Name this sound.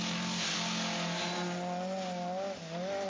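rally car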